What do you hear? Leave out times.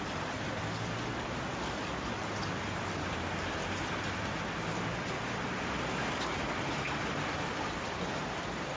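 Steady rain falling.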